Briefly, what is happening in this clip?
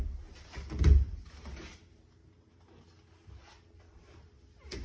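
White panelled interior door of an under-stairs cupboard opened by its lever handle.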